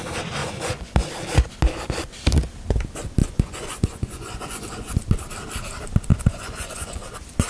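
Stylus writing on a hard plastic writing tablet close to the microphone: short scratchy strokes broken by sharp taps of the pen tip.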